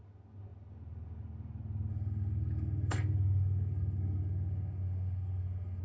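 A low motor rumble swells over about two seconds and then holds steady, with one sharp click near the middle.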